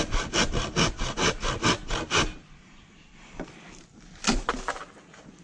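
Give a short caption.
Hand saw cutting through a bamboo pole in quick back-and-forth strokes.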